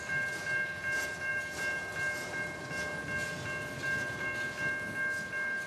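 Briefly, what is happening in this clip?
Freight train of tank cars rolling steadily past: a low rumble of wheels on rail with repeated clicks as the wheels cross rail joints. A level-crossing warning bell rings steadily over it.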